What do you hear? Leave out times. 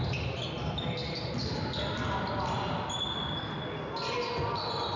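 Indoor basketball game: a basketball bouncing on a hardwood court, with sneakers squeaking and players' voices echoing around a large sports hall.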